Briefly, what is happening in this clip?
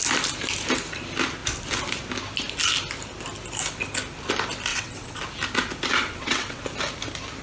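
Close-up eating of crispy fried chicken by hand: repeated crunchy bites and chewing, with the crackle of the crisp skin and meat being torn apart.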